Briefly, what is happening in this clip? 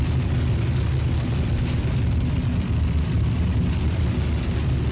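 Rain and small hail pattering on a moving car's roof and windscreen, heard from inside the cabin over the steady low rumble of the car driving at speed.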